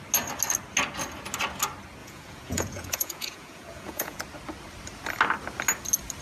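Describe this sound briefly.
Small metal locomotive castings clinking and rattling against each other as they are pushed by hand into a wooden crate: irregular sharp clinks, a few of them louder.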